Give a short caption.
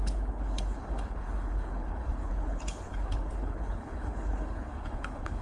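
A woodpecker pecking at a tree: irregular sharp taps, sometimes several in quick succession, over a steady low rumble of road traffic.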